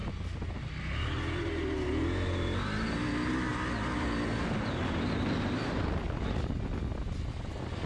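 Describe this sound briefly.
Adventure motorcycle engine running while riding off-road, its pitch rising and falling with the throttle.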